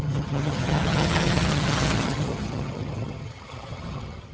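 Rushing noise of surf and wind buffeting the microphone on an open beach, swelling over the first two seconds and fading away.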